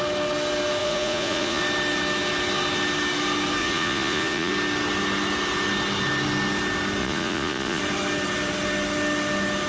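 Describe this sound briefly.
CNC router's 6 kW HSD spindle cutting a board sheet, with its dust extraction drawing through the hoses: a loud, steady machine noise with a constant high whine.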